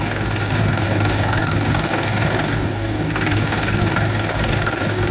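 Powertrac 439 Plus tractor's diesel engine running steadily.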